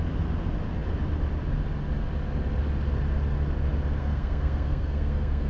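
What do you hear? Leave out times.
Motorcycle engine running under way, with wind and road noise over the bike-mounted microphones. The engine note slowly rises and falls as the speed changes.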